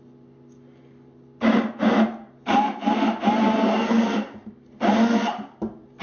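Immersion blender pulsed in a tall cup of liquid sauce with chopped onion: about five short bursts starting about one and a half seconds in, the third one longer than the rest. Short pulses chop the onion coarsely rather than puréeing it.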